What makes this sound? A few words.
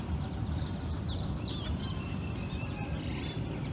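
birds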